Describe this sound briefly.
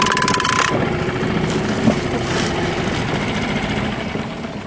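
Boat engine running steadily while a big-game fishing reel is worked.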